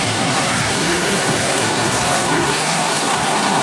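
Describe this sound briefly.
Several demolition-derby pickup trucks' engines running and revving together, their overlapping pitches wavering up and down over a dense wash of noise.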